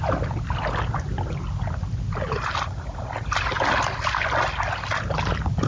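Bare feet wading through shallow muddy water, the water sloshing and splashing irregularly, over a steady low rumble.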